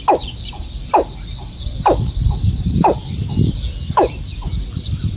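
A watercock calling: five short notes, each falling sharply in pitch, about a second apart. A steady chirring of insects runs underneath.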